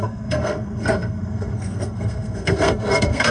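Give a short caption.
The metal case of a Victron MultiPlus-II inverter sliding and scraping on a granite countertop as it is turned around, with several irregular knocks.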